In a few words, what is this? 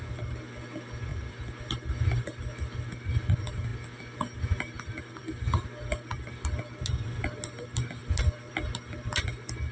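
screen tapping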